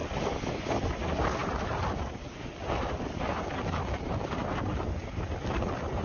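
Hurricane-force eyewall wind roaring, loud and gusting, buffeting the microphone in surges that swell and ease every second or two.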